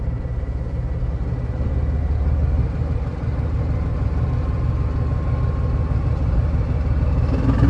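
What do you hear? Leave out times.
British Rail Class 14 diesel-hydraulic shunter pulling a train of coaches away under power.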